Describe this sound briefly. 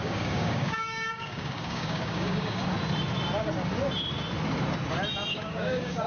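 Chatter of a small crowd over street noise.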